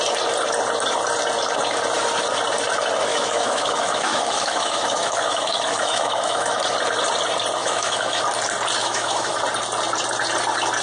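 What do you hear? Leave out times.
The water pump of a homemade Tempescope weather box running in rain mode, with a steady low hum under the patter and splashing of water raining down inside the acrylic tank.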